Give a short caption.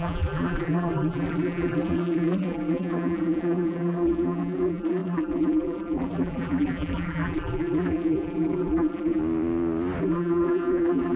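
Motocross bike engine at race pace, revving up and down again and again as the rider shifts gears and rolls off and back on the throttle, heard from the bike's onboard camera.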